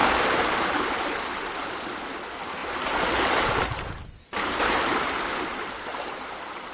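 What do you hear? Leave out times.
Rushing, splashing water from pool water features (deck jets, bubblers and a spa) as a steady noise.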